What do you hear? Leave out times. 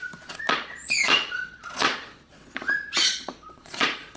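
Chef's knife chopping carrots on a plastic cutting board.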